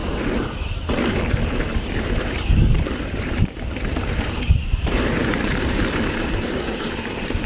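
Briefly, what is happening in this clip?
Mountain bike riding fast down a dirt trail: steady rush of wind and tyre noise on the handlebar microphone, broken by irregular thumps and rattles as the bike hits bumps and landings.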